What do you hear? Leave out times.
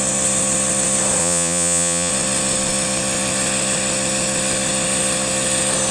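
Small electric air pump running steadily, blowing air through a hose into an inflatable sleeping pad.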